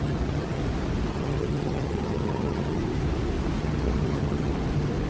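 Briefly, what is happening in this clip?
Loud, steady rush of fast-flowing floodwater, an unbroken roar with no let-up.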